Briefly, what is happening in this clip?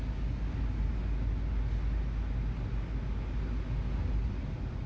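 Steady road noise and engine rumble of a car heard from inside its cabin, driving on a rain-soaked road with the tyres hissing on the wet surface.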